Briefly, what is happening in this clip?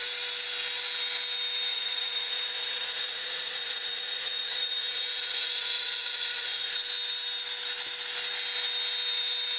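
CNC router spindle running with a steady whine, its small end mill milling slots in aluminium plate with a continuous cutting hiss.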